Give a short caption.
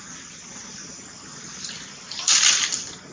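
A few short dry crackles and scratches from a young monkey picking at flaking tree bark.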